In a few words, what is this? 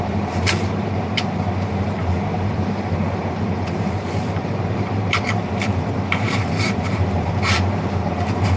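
kitchen utensils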